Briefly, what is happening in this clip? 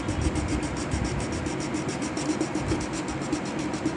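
Crayon rubbing back and forth on a paper workbook page while colouring in, a faint, steady scratching.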